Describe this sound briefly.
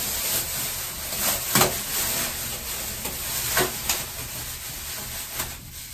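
Thin plastic shower cap rustling as it is pulled on and adjusted over the hair, with a few short sharp crackles.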